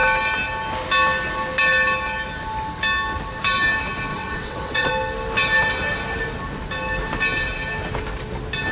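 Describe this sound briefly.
China-built 2-8-2 steam locomotive 3025 pulling its train of coaches past at low speed.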